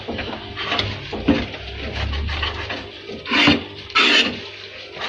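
Spoon or spatula scraping and stirring a thick besan and sugar-syrup mixture in a pan as hot ghee is worked in, with a couple of louder scrapes a little past halfway through.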